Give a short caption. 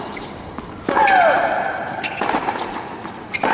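Tennis rally.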